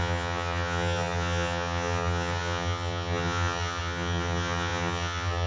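Diesel engine of a Hyundai dump truck running steadily, driving the hydraulic hoist as the bed tips up and the load of soil slides out. A brief low thump about halfway through.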